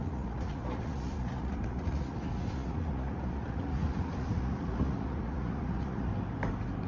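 A steady low background hum, with faint handling of a cardboard product box and two small clicks late on as a fingertip picks at the top of the box.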